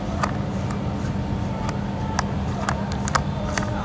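Irregular sharp clicks and light scrapes of a disposable razor shaving raw pig skin, a few strokes a second, over a steady low hum.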